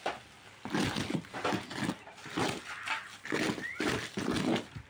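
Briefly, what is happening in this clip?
A small knife cutting and tearing through the plastic wrap and packing tape of a parcel. The plastic crinkles and rips in a series of irregular short strokes.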